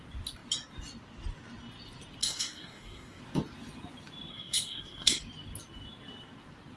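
Scattered light clicks and clinks of eating rice by hand from a ceramic plate: fingers and a bangle tapping the plate while mixing food, a few ringing briefly about four and a half seconds in.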